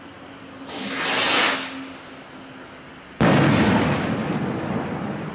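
Black Cat Viper firework rocket (Silver Palm) launching with a whoosh that swells and fades about a second in. About three and a half seconds in it bursts with a sudden loud bang, followed by a long fading rumble.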